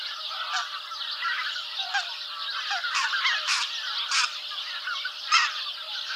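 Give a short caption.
A flock of greater white-fronted geese calling as they fly in to roost: many overlapping honking calls in a steady chorus.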